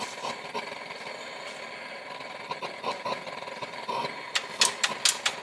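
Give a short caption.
Lanz Bulldog single-cylinder two-stroke hot-bulb engine being started.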